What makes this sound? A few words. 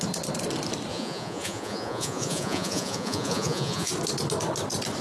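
balls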